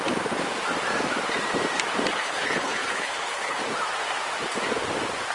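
Wind on the microphone: a steady rushing with a few faint soft knocks.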